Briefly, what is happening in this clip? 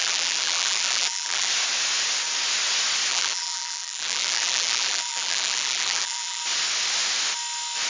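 Belt grinder grinding a steel knife blade.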